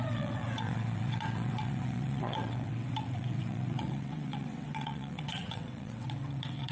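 Small sharp metal clicks and ticks at an irregular pace, a few a second, from a screwdriver working small screws in a plastic transceiver part. A steady low hum runs underneath, and one louder click comes near the end.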